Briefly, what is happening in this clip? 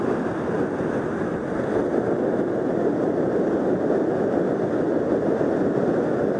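Steady rushing roar of whitewater pouring over a rocky river drop and waterfall.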